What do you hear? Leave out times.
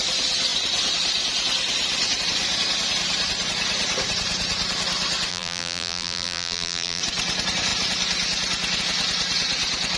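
Homemade engine-driven circular saw bench running and ripping a hardwood log lengthwise: the engine's steady drone under the noise of the blade cutting.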